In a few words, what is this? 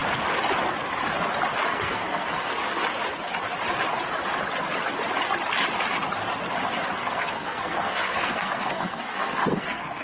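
water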